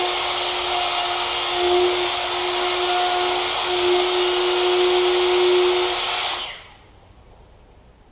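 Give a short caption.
Handheld router running a homemade braid-relief cutter along the slots of a wooden slot-car track, a steady high whine under load.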